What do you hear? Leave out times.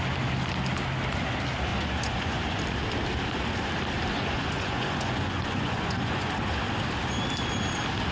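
Steady rain falling, with individual drops ticking on a surface throughout.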